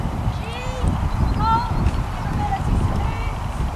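A trotting pony's muffled hoofbeats on a sand arena, under wind rumbling on the microphone. A few faint, short high chirps come about one and two seconds in.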